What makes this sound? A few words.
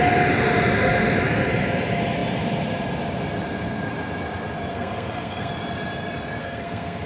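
train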